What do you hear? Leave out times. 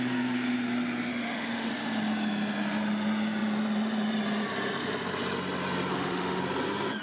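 Diesel engine of a 1988 Kenworth W900 pulling a sled under full load.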